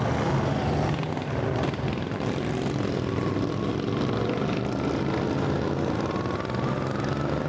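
Racing lawn mower engines running hard as the mowers lap the dirt track, a steady engine drone with a faint rising whine over the last few seconds as one accelerates.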